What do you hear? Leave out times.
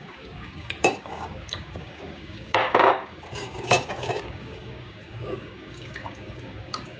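A metal spoon scraping and clinking against a stainless-steel mesh colander while stirring syrupy nata de coco cubes to drain them, with liquid dripping through. The clinks and scrapes come in irregular bursts.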